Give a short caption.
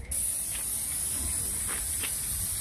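Airless paint spray gun, a Graco Ultra Max II 490 with a 310 fine-finish tip, hissing as latex paint is sprayed in passes. The hiss stops and restarts several times where the trigger is released between strokes.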